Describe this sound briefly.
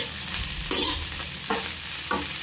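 Cauliflower florets frying in oil in a kadai, sizzling steadily, while a slotted metal spoon stirs them, scraping and knocking against the pan several times.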